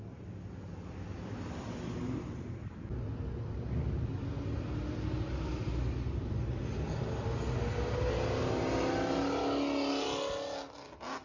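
Ford Mustang engine accelerating hard toward the listener, the sound building and its pitch rising in a long pull. It drops away abruptly near the end.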